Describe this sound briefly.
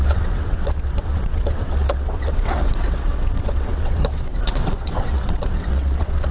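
Off-road vehicle driving slowly over a rough forest track, heard from inside the cabin: a steady low engine-and-road rumble, broken by scattered knocks and rattles and by a few scraping passes, likely brush or branches rubbing along the body.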